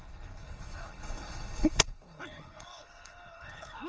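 A single sharp crack of a pitched baseball striking at home plate about halfway through, followed by voices calling out in drawn-out shouts.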